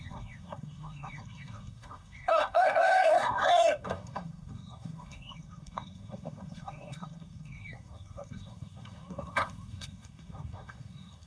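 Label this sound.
rooster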